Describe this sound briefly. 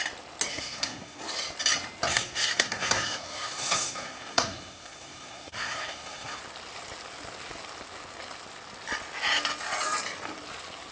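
Pasta simmering in a cream sauce in a stainless steel pot with a steady bubbling sizzle.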